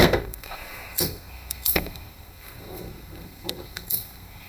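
Ratcheting PVC pipe cutter being squeezed shut on a 1/2-inch PVC pipe, giving a handful of sharp, irregular clicks as the blade is ratcheted through the pipe.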